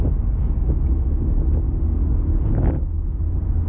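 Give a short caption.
Inside the cabin of a Honda S2000 on the move: its four-cylinder engine and the road make a steady low rumble.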